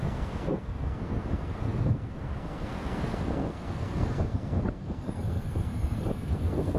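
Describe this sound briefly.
Steady road-traffic noise mixed with wind rushing over the microphone of a moving bicycle.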